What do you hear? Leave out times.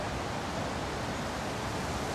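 Steady wind noise on an outdoor microphone: an even rushing hiss with a fluttering low rumble.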